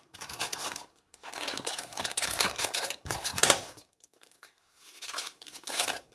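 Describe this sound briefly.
Paper tea sachets and their packaging rustling and crinkling as they are handled and slotted into a wooden tea box. The rustling comes in irregular bursts with short pauses.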